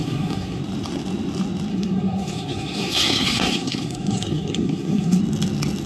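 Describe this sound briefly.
Plastic piping bag crinkling and squishing as whipped cream is squeezed out of it.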